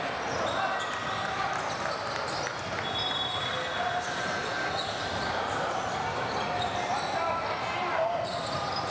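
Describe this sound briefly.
Live game sound in a large gym: a basketball bouncing on the hardwood court amid players and spectators talking.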